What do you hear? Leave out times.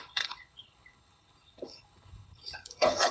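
Scattered clicks and light knocks of small engine parts and tools being handled during reassembly of a generator's carburetor and air filter.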